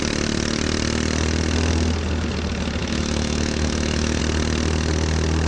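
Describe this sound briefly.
Racing go-kart engines running, heard from onboard a kart.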